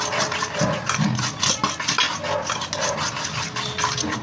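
A spoon beating cake batter in a stainless steel bowl: quick, repeated scrapes and clinks of metal against the bowl's sides.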